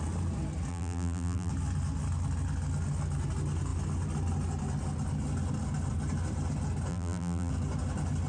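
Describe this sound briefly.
Modified Chevy pickup truck's engine running at a steady, loud idle, a low rumble with no revving.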